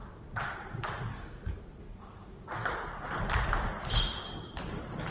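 Table tennis ball clicking off the bats and table. There are a few separate ticks first, then a quick run of hits in a rally from about three seconds in. A short high squeak comes a little after four seconds.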